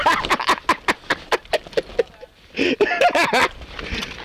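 Mountain bike rattling over a rocky trail: a quick run of sharp clacks and knocks as the bike's frame and parts jolt over the rocks. About three seconds in, a rider's voice calls out briefly.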